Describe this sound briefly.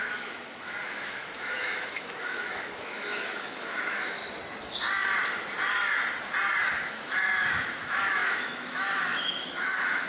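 Birds calling.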